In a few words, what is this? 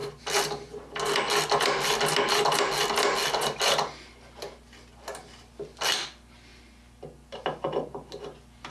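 hand drill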